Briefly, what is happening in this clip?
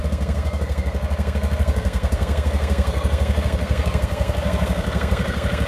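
KVN Yak 500 quad's engine idling steadily.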